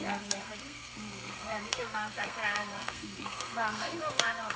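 Food sizzling on a tabletop cooker, with scattered sharp clicks.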